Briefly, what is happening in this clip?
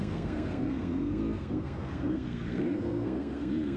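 Dirt bike engine heard from an onboard camera while the bike is raced off-road, the revs rising and falling all the time with throttle and gear changes.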